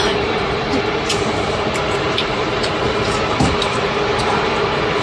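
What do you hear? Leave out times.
Scattered light clicks and taps over a steady low hum.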